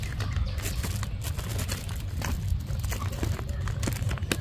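MRE plastic heater bag and packaging crinkling as they are handled: a run of irregular small crackles over a low steady rumble.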